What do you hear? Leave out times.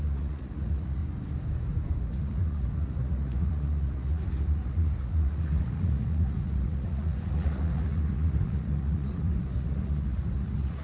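Wind buffeting the camera's microphone: a loud, gusting low rumble that rises and falls throughout, with voices of people nearby underneath.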